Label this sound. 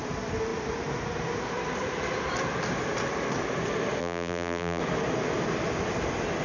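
subway train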